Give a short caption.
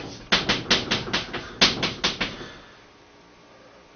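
Chalk writing on a blackboard.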